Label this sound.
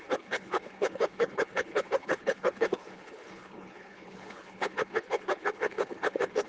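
smoker bellows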